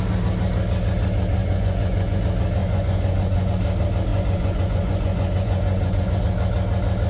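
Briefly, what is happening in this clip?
ProCharger-supercharged 408 stroker V8 idling steadily at about 1,700 rpm with a deep, even, low-pitched note.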